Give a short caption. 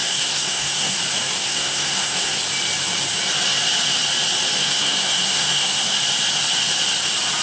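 Sawmill band saw running with a steady, even hiss.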